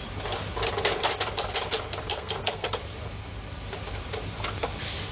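A ratchet wrench clicking in a fast run of about two and a half seconds while a mechanic works bolts under the rally car's gearbox, followed by a few single metallic clicks, over a steady low hum.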